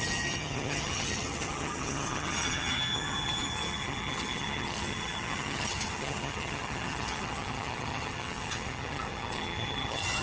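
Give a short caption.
Passenger coaches rolling past on the track. Their wheels clatter over the rail joints, with a steady low rumble and a few brief thin squeals from the wheels.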